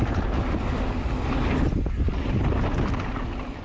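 Wind buffeting the microphone and knobby tyres rolling over a dirt trail as a mountain bike is ridden at speed, with steady small rattles and knocks from the bike over the bumps.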